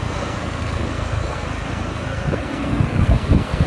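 Motor vehicle on the road, a steady low rumble, with irregular low thumps from about three seconds in.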